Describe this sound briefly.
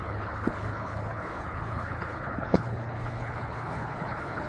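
Low, steady drone of an approaching cargo coaster's diesel engine, slowly growing louder.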